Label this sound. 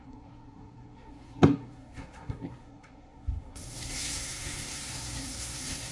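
frying pan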